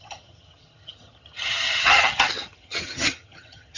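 A toy bulldog food bowl going off with two short noisy bursts, one about one and a half seconds in and a shorter one near the three-second mark. It startles the golden retriever eating from it.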